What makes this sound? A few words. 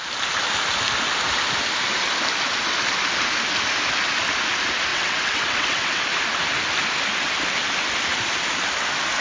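river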